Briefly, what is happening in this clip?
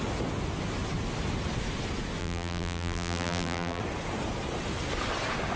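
Torrential rain: a loud, dense, steady hiss that swells now and then.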